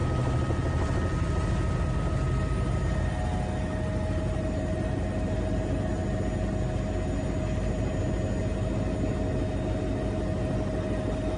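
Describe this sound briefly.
Cabin noise of a Bell 505 Jet Ranger X helicopter in flight, heard from inside the cockpit. Its single Safran Arrius 2R turboshaft and rotor give a steady low drone under a high turbine whine.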